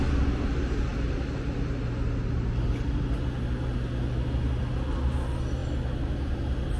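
Diesel engines of a DB Class 643 Talent railcar pulling away, a steady low hum that slowly fades as the train recedes.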